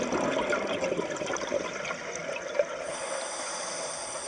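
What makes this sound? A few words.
diver's bubbles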